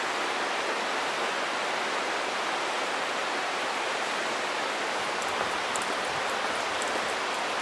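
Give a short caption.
Toyohira River rapids rushing steadily through a rocky gorge.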